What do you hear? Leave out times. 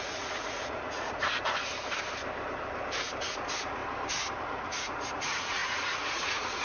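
Compressed-air blow gun blasting air through a dust-clogged radiator core.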